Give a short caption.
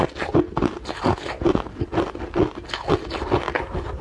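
Ice being bitten and chewed close to the microphone.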